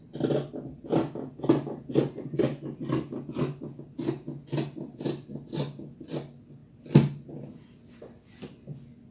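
Fabric scissors cutting through Ankara cotton print fabric in a steady run of snips, about two a second. One louder snip comes about six and a half seconds in, then a few scattered cuts near the end.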